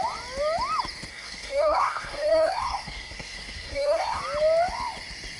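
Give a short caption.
Spotted hyenas whooping.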